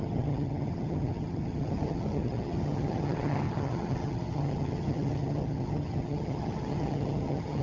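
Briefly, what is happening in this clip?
Heavy wind rushing over a motorcycle-mounted action camera's microphone at road speed, with the motorcycle's engine droning steadily beneath it.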